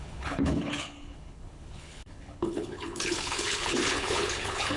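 Porcelain toilet tank knocking as it is lifted off the bowl, then the water left in it pouring out into a metal paint can for about two seconds near the end.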